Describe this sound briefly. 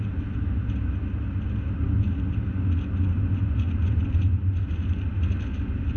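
A car driving at road speed, heard from a camera on its bonnet: a steady low rumble of engine, tyres and wind.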